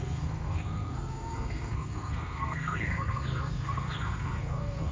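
Wind blowing across the microphone, under a steady high insect buzz. Birds call over it: a few thin sliding calls, then a short run of quick chattering calls in the middle.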